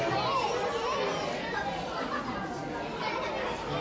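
Many children's voices chattering and talking over one another at a steady level.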